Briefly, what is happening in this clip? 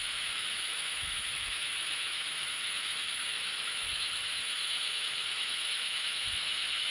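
Steady, even hiss of outdoor riverside ambience.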